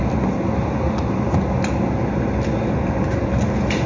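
Steady low rumble of background noise, with a few light clicks scattered through it.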